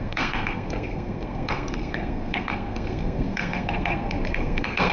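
A metal spoon clinking against a glass bowl in irregular clicks as it stirs thick mayonnaise-based tartar sauce.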